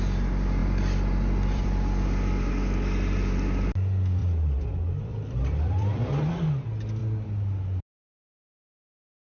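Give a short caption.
Car engines in several short clips.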